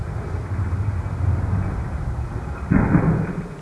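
A low, steady rumbling room noise, then about three seconds in a short, louder clatter as a die-cast toy monster truck runs down a plastic track and crashes into a row of toy cars.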